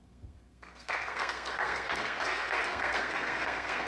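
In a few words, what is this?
applause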